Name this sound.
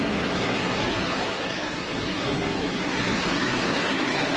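ocean surf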